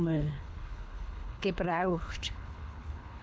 gesehen ist gesehen im faulerbad
ist gesehen ist spaziert ist verlassen ist oder doch nicht im Faulerbad oder Kunst auf der Liegewiese